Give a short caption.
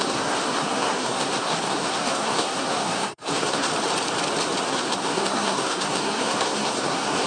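Small stream rushing steadily down a short rocky cascade.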